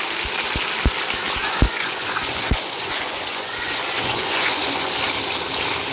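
Peanuts, chana dal and urad dal sizzling in hot oil in a pan while being stirred with a plastic spatula, with a few sharp ticks in the first half: the dals and nuts being roasted for a tempering.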